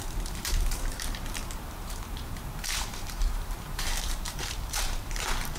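Foil wrapper of a 2021-22 Upper Deck SPX hockey card pack being torn open and crinkled by hand: faint, scattered crackles and short rips, the strongest about two and a half seconds in and again near the end.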